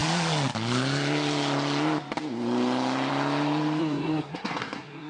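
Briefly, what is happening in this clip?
Rally car engine at high revs as the car comes through the bend close by and drives away, its note dipping and climbing sharply several times over a rush of tyre noise.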